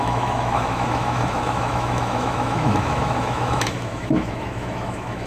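KitchenAid Artisan stand mixer's motor running steadily, its flat beater turning through flour and wet dough, then switched off with a click just under four seconds in. A single knock follows shortly after.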